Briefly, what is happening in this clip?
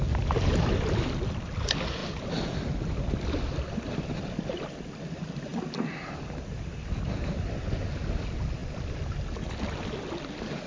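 Wind buffeting the microphone over the sea washing against the rocks.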